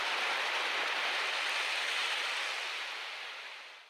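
Steady rushing noise with no tone or rhythm in it, which fades out over the last couple of seconds and then stops.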